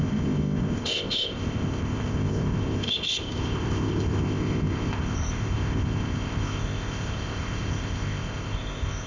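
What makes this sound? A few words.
vehicle horn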